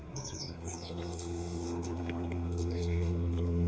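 A motor drones at one steady low pitch and grows steadily louder. High, short bird chirps sound over it in the first second and a half.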